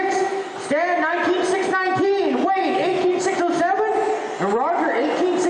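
Electric RC buggies' brushless 17.5-turn stock motors whining as they lap the track. It is a steady pitched whine that dips as the cars slow for corners and sweeps up again as they accelerate, about a second in and again near the end.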